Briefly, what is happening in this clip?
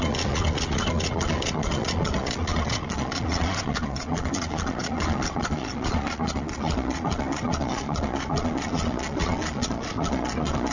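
Fairbanks Morse Model Z hit-and-miss engine running steadily, with a rapid rhythmic clatter of its valve gear and exhaust.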